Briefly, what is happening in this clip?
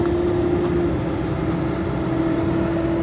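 Excavator engine and hydraulics running steadily, its pitch shifting a little as the machine works, with scattered metal clanks.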